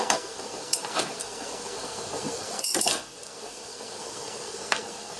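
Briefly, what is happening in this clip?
Metal pen parts and hand tools clinking and knocking now and then as they are handled, over a steady hiss.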